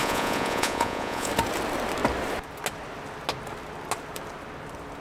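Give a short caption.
Campfire crackling and popping steadily, with split firewood knocking as logs are handled.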